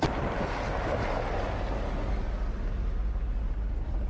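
Steady engine and tyre rumble inside a car cab while driving on a dirt track. It cuts in suddenly just after the start.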